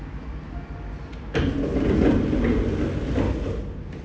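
Low background rumble, then a louder rushing noise that starts suddenly about one and a half seconds in and fades just before the end.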